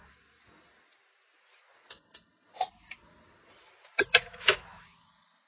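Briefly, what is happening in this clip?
Cooking utensils knocking and clicking against a frying pan and a plate as food is served out: scattered sharp taps.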